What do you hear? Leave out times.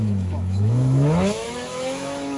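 An off-road vehicle's engine revving hard in repeated surges, rising and falling, as it claws up a steep muddy slope.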